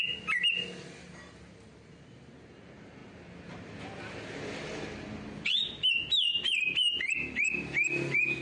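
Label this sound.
leafbird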